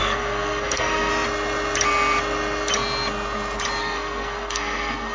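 Kossel Clear delta 3D printer running automatic bed levelling: its stepper motors whine as the carriages move, and a short click comes about once a second as the probe touches the bed at each measuring point.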